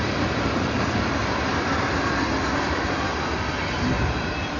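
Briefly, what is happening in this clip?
Freight train of loaded tank cars rolling past on the track, a steady rolling noise of wheels on rail.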